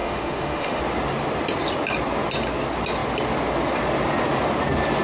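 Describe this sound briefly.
Metal fork clinking and scraping against a ceramic plate while eating spaghetti: several short sharp clinks at irregular spacing over steady background noise.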